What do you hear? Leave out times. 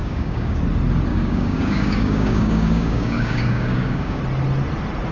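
City road traffic.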